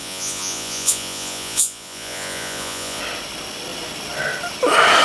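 Handling of a small handmade toy droid close to the microphone: a few sharp clicks, two of them just under a second apart, over faint rustling, then a louder brief rustle near the end.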